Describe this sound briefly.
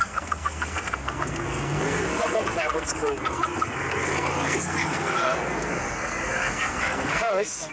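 Car engine and road noise heard inside a moving car, a steady drone that shifts in pitch now and then, with indistinct voices talking over it.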